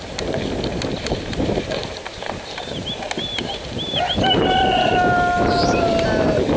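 A rooster crowing once, a long held note about four and a half seconds in that falls slightly at the end. Before it come a few quick high chirps, all over the crunch and rattle of bicycle tyres on a gravel track.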